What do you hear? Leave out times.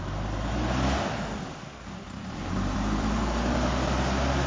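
JCB 3DX backhoe loader's diesel engine running under load as the machine pushes and carries soil with its front bucket. The engine note drops and picks up again several times.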